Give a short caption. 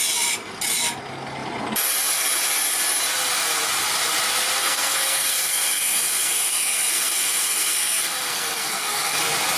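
Angle grinder with a sanding disc grinding a steel knife blade: a steady motor whine under a harsh, gritty grinding noise. The grinding drops away and comes back again and again as the disc is pressed on and lifted off the blade.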